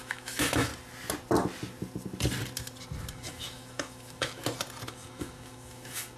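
Sharp clicks and knocks from the small metal-and-plastic case of a Sony WM10 Walkman being handled and pressed together by hand. The loudest come about half a second in and again shortly after, followed by lighter scattered taps, over a faint steady hum.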